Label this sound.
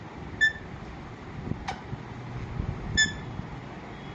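parakeet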